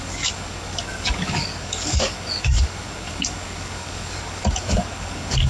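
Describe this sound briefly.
Slow, uneven typing on a computer keyboard: about ten separate key clicks, each with a low thump.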